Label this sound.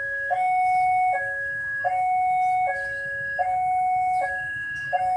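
crossing bell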